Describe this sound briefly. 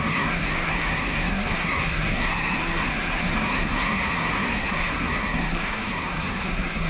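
Wind rushing over an action camera's microphone, mixed with tyres rolling on loose gravel during a fast descent.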